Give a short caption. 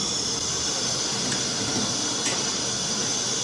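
CNC router with an automatic tool changer working through a tool change.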